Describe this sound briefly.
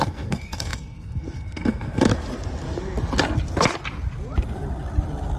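Skateboard flip tricks on smooth concrete.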